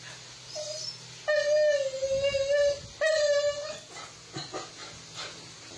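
Bullador (English Bulldog × Labrador Retriever cross) whining three times: a short whine about half a second in, then a long, steady, high whine and a shorter one right after. It is the impatient whine of a dog begging for food it is being told to wait for.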